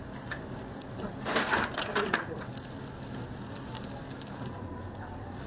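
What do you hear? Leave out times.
Seafood sizzling on a barbecue grill.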